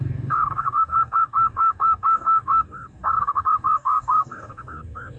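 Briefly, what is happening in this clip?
Female zebra dove (perkutut) lure call.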